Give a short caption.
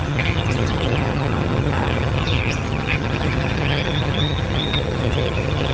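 Small birds chirping and calling in many short, quick notes over a steady background hum of street traffic.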